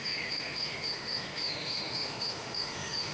Soundscapes > Nature
Late June Suburban Soundscape
Time period represented here is approximately 03:50 to 05:40 on 26th June, 2025. Sunrise was at 04:42. A cricket (I don't know the species, but will amend this description if I am able to determine this) can be heard from the start as well as distant birds. The first birds to be heard close by are Eurasian magpies. Others that can be heard include common wood pigeon, carrion crow, common blackbird, dunnock, house sparrow and great spotted woodpecker. The microphones were fixed to stems of a Buddleia close to an oak tree in a residential area that can be considered suburban. Recorded with a Zoom F3 and Earsight Standard Stereo Pair of microphones.